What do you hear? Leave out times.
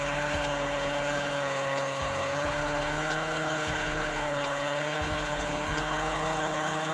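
Husqvarna 545 two-stroke chainsaw revving up and cutting through an oak log at steady full throttle on a freshly hand-filed round-file chain.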